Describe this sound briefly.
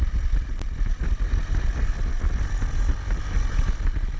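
Bajaj Pulsar NS200 motorcycle riding at speed: its single-cylinder engine under a heavy rush of wind on the helmet camera.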